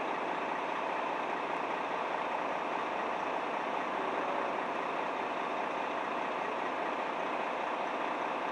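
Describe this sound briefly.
Diesel engine of a Volvo FM high-reach fire truck idling steadily.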